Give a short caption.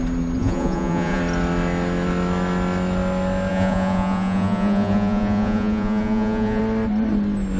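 Spec Miata race car's four-cylinder engine heard from inside the cockpit. It holds steady at high revs.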